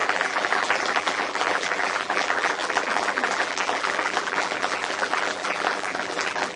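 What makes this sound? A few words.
applause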